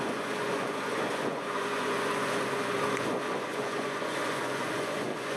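Kubota M6040SU tractor's diesel engine running steadily at a constant pitch, with wet mud and water churning and sloshing around its disc puddler and tyres as it works stuck in deep mud.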